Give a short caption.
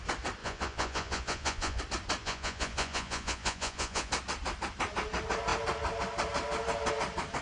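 NSWGR C38 class steam locomotive 3801 approaching with its train.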